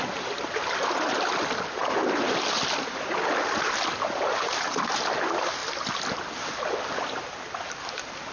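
Legs wading through a shallow river, water sloshing and swishing in surges about once a second, with a few light clicks, then easing back to the steady sound of the flowing stream near the end.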